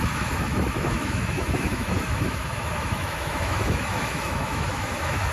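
Boeing C-17 Globemaster III's four turbofan engines running steadily with a continuous jet hiss, mixed with gusty wind buffeting the microphone.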